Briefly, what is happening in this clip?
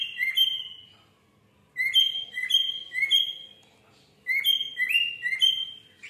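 Cockatiel singing.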